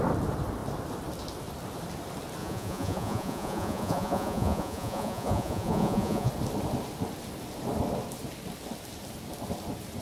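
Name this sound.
thunderstorm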